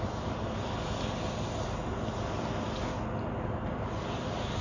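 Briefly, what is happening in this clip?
Cashew nuts frying in shallow oil in a cast-iron kadai: a soft, steady sizzle.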